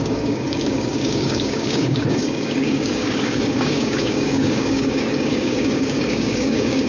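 Kitchen tap running onto a bunch of leafy greens in a sink as they are rinsed by hand, a steady splashing. One sharp knock about one and a half seconds in.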